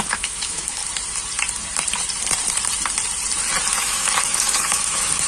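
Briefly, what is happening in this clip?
Sliced onions and chillies frying in hot oil in a deep non-stick pan.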